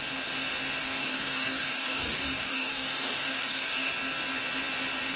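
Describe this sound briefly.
Citizen Cincom K16 CNC lathe running and machining, a steady whirring hiss over a constant low hum.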